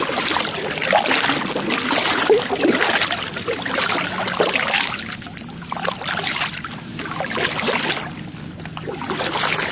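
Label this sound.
kayak paddle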